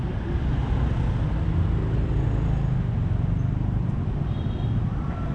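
Street traffic noise: a steady low rumble of passing engines.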